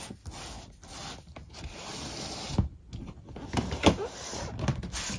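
A large, new, unfolded paper gaming map (Flip-Mat) rustling and crinkling as a hand presses and shifts it, with several sharp crackles, the loudest about four seconds in. The crinkle comes from the mat still being stiff from its factory folds.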